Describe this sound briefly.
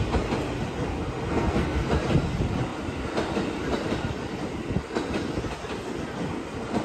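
A JR West 223 series electric train pulls into a platform.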